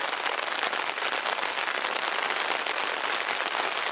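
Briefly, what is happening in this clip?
Steady rain falling on the tent's fabric, heard from inside the tent as a dense, even patter.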